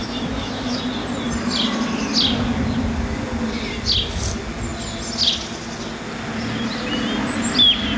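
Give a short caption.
Songbirds chirping outdoors: many short, high, quick downward-sweeping calls come in scattered runs throughout, over a steady low hum.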